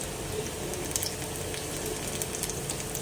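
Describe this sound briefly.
Gram-flour-battered spinach leaves deep-frying in hot oil in a pan: a steady sizzle with scattered small crackles and pops.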